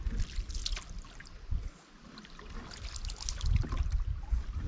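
Wooden canoe paddle stroking through lake water, with water trickling and splashing off the blade: two strokes, about a second in and again around three seconds in.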